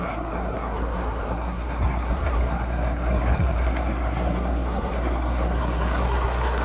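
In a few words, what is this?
tractor engine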